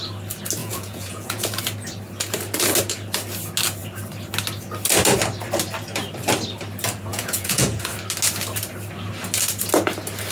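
Willow rods clicking, creaking and rustling as they are wound and tucked round a wreath hoop by hand: irregular ticks and knocks, the sharpest about five seconds in and again about seven and a half seconds in, over a low steady hum.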